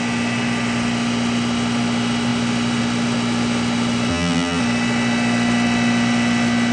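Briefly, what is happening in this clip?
Rice husk grinding machine running steadily while husks are fed into its hopper.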